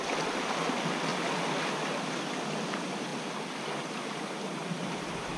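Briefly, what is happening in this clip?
Sea surf washing against a rock ledge: a steady rush and splash of small waves.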